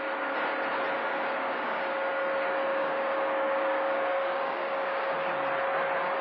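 CB radio receiver open on channel 28 between transmissions, hissing with skip band static. A steady low whistle sits in the static through most of it and stops near the end.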